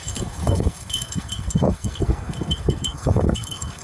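Footsteps thudding and brushing through undergrowth about once a second, with a faint high metallic jingling over them.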